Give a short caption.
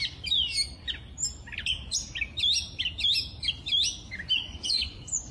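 Many small birds chirping and tweeting over one another without a break.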